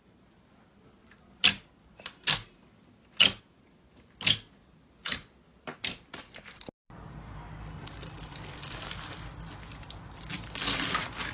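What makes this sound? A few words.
slime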